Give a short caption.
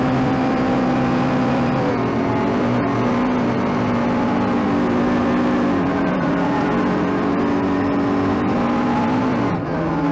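2014 Yamaha Viking side-by-side running steadily under way on Camso X4S snow tracks, its engine note shifting up and down a little with the throttle.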